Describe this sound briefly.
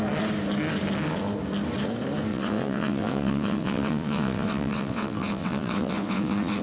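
Straight-piped exhausts of lowered kaido-racer cars running as they creep in at low speed, a loud, steady low exhaust note.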